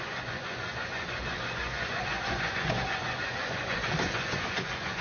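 Kiddie train ride running along its track: a steady rumble of the small train's wheels and motor.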